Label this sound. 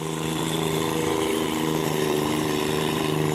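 boat engine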